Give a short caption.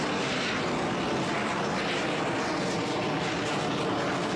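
Chengdu J-10 fighter jet flying a low display pass with loud, continuous jet engine noise.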